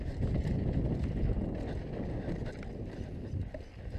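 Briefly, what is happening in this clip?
Downhill mountain bike rolling fast over a rough dirt singletrack: steady tyre roar on the dirt with continual rattles and knocks from the bike, and wind buffeting the microphone.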